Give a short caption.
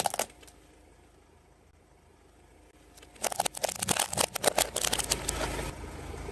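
Plastic toy vehicles cracking, snapping and crunching as a car tyre rolls over them, in four bursts of breaking plastic over the low rumble of the slowly moving car.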